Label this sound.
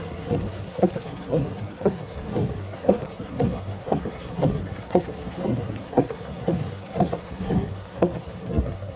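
thud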